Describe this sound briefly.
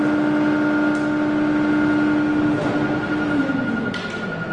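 Garbage truck engine running at raised speed to power the hydraulics while unloading, with a steady high whine.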